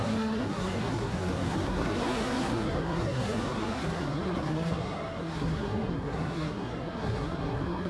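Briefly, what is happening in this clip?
Motor and propeller of an Extreme Flight Edge 540T 48-inch RC aerobatic plane in flight, heard from an on-board camera under heavy wind rush on the microphone.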